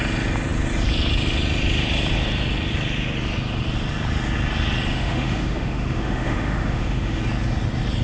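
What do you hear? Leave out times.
A motor vehicle engine running steadily with a low, even hum.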